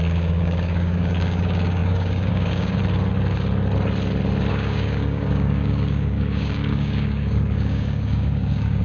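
Grumman Avenger's Wright Cyclone 14-cylinder, two-row radial engine and propeller running steadily with a deep, even drone.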